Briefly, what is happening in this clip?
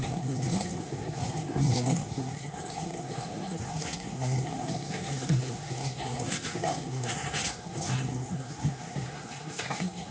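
Water running in a kitchen sink while plastic food containers are washed by hand, with irregular light knocks and clatter of the plastic tubs and lids.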